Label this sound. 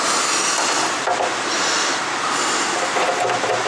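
hood release cable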